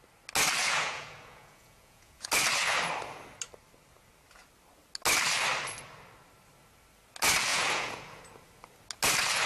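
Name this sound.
rifle gunshot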